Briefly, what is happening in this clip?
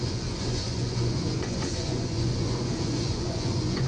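Probat L5 drum coffee roaster running mid-roast.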